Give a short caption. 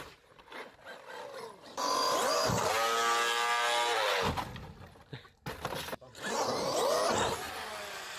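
Traxxas X-Maxx RC monster truck's brushless electric motor whining as it revs up and falls away in three long bursts, with rushing tyre noise on concrete.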